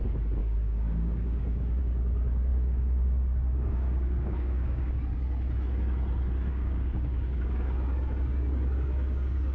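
A vehicle engine running with a steady low rumble, with wind rushing on the microphone over it.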